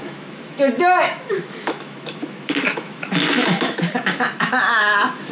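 Family voices around a table: short bursts of laughter and exclamations, with a brief loud outburst about two-thirds of the way in.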